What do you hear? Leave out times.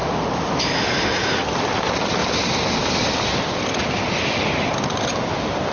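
Hook knife scooping shavings out of the bowl of a green-wood spoon.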